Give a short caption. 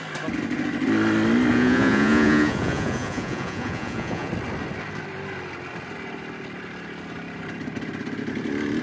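Voskhod 3M-01 motorcycle running under way, its engine note climbing in several rising runs and dropping back sharply between them as it is ridden through the gears.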